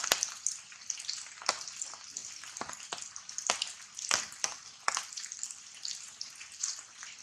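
Rain falling on foliage: a steady hiss with many irregular sharp drips, some close and loud.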